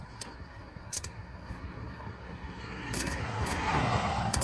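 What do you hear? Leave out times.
Scattered light clicks and taps of wire clips and metal as ignition wiring is connected by hand on an old truck engine.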